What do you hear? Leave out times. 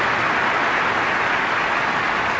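A large theatre audience applauding.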